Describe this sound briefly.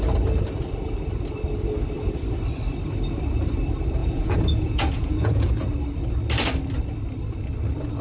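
Narrow-gauge passenger train rumbling along the track and slowing, heard from an open carriage, with a faint whine that falls slowly in pitch.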